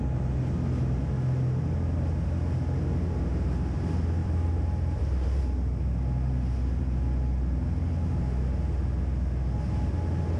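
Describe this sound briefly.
Sportfishing boat running at speed: a steady low drone from its engines under the rush of the churning wake, with wind buffeting the microphone and a faint steady whine.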